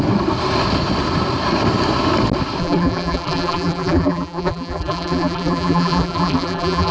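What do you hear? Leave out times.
Dog sled moving over snow: the runners make a steady hiss and scrape, with wind on the microphone.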